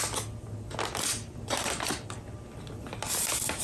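Paper lunch bags crinkling and rustling as hands press the glued folds together, in scattered short bursts that grow busier near the end.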